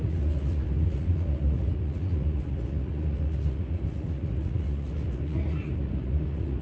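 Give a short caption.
Steady low rumble of an ES2G Lastochka electric train running along the track, heard from inside a passenger car.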